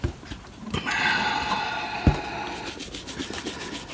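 Small shoe-polish dauber brush rubbing wax onto a leather shoe: a soft scratchy rubbing that turns into quick, even brushing strokes near the end. A few light knocks come early on as the shoe is handled.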